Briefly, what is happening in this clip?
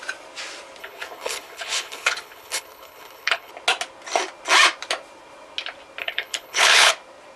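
Wooden brackets and a cordless drill being handled: a string of irregular scrapes, rubs and knocks.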